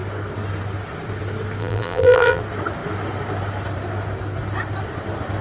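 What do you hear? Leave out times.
Steady low hum of background traffic.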